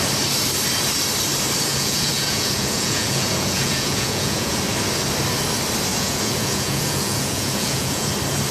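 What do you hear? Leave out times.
Freight train of loaded crude-oil tank cars rolling steadily through a curve: a continuous rumble of steel wheels on rail with a steady high squeal of wheels grinding against the curved rail.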